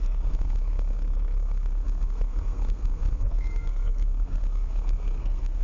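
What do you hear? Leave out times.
Steady low rumble of a car engine idling, heard from inside the cabin through a dash cam's microphone.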